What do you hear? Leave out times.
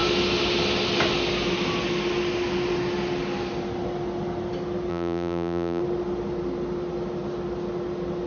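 Table saw and its dust extraction winding down after a kerfing cut: a steady motor hum under a slowly falling whine.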